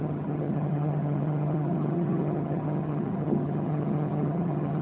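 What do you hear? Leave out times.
City bus heard from inside the passenger cabin while under way: a steady engine drone with road noise and occasional small rattles of the cabin.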